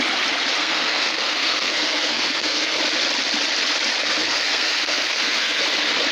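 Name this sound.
stream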